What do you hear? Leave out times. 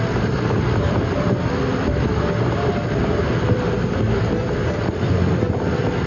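Steady low mechanical rumble with a faint hum in it, like a running engine.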